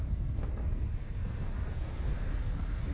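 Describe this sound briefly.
Wind buffeting the helmet-camera microphone on a motorcycle riding at highway speed: a loud, steady rumble that hides the engine.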